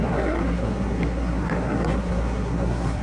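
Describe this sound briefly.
Steady low hum, with faint rustling of a leather seat cover and a few light clicks as its plastic latches are pushed in and turned.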